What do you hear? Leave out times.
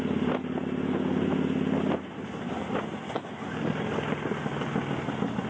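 Kawasaki Vulcan 800's V-twin running through Vance & Hines Straight Shots pipes with the baffle plugs removed.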